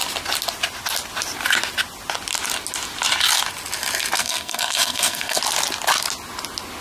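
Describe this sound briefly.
Cardboard packaging being opened and a clear plastic bag crinkling as a small device is pulled out and unwrapped.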